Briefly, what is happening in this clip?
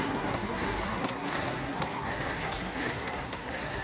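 Steady wind and road noise from a bicycle-mounted camera on a climb.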